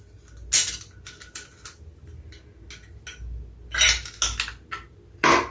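Tight screw lid being twisted and worked loose on a glass jar: a series of sharp clicks and scrapes in irregular bursts, the loudest near the end.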